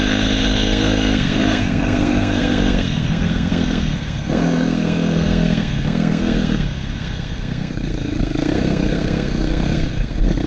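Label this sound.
dirt bike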